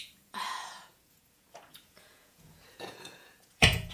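A breathy sigh just after a sip of red wine, then quiet; near the end a sudden loud thump.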